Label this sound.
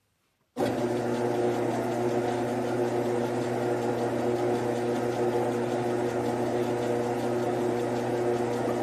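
lathe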